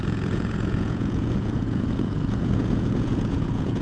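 Harley-Davidson Dyna Fat Bob's V-twin running steadily at highway cruising speed through Vance & Hines Short Shots exhaust, a constant low rumble with road and wind noise.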